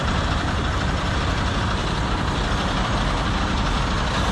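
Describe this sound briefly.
Steady running of idling diesel semi trucks.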